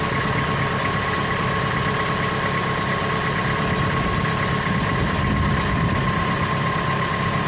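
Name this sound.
car engine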